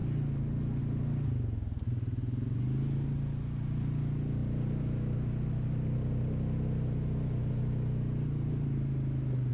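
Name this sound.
vehicle engine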